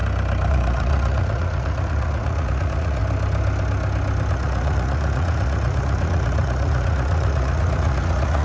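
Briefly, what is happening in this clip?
Fordson Super Major tractor's four-cylinder engine running steadily at low revs as the tractor is driven around.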